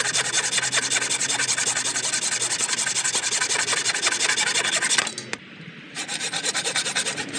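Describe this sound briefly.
Handsaw cutting a protruding wooden plug flush with a wooden surface, in rapid back-and-forth strokes.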